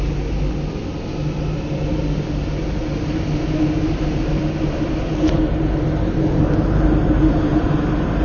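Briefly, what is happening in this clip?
MTR Q-Train, an electric metro train built by CRRC Qingdao Sifang, pulling out of an underground station and running into the tunnel.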